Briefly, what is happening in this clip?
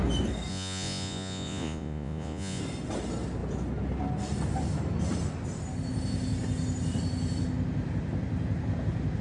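Class 56 diesel locomotive's Ruston Paxman V16 engine running with a deep, throbbing drone, over many sharp clicks and knocks from the track.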